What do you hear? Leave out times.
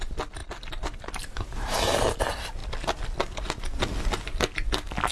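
Close-miked eating of hot-and-sour noodle soup with yuba and sour bamboo shoots.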